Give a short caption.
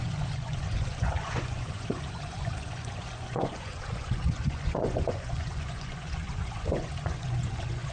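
Shallow river water running steadily.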